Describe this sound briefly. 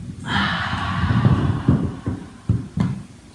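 A woman's deep, full breaths during a Pilates stretch.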